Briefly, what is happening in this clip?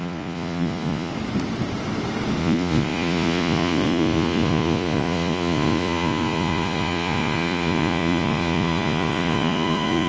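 CP series 3400 electric multiple unit pulling in along the platform. Its running rumble grows louder as it draws alongside.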